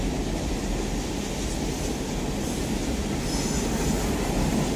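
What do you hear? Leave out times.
Freight cars of a mixed freight train rolling past: a steady rumble of steel wheels on rail.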